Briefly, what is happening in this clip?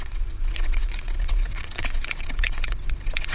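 Wind buffeting an action camera's microphone on a moving chairlift.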